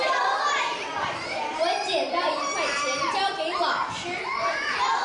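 Several children's voices talking over one another in lively chatter.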